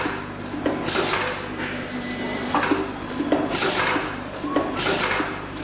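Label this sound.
food forming machine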